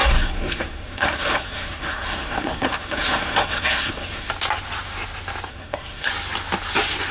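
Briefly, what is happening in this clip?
Packaging of a motor kit handled by hand: scattered clicks and knocks of a cardboard box and its plastic tray, with bouts of rustling.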